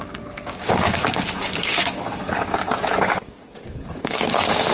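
A car tyre rolling over foil-wrapped sweets, crinkling and crunching them from about a second in. After a short lull, near the end, a second, louder spell of crackling crunches as a tyre rolls onto a pile of candy-coated chocolates.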